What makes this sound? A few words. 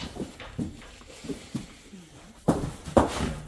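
horse hooves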